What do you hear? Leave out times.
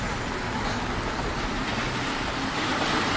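Traffic passing on a rain-wet street.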